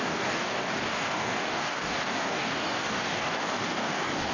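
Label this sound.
ocean surf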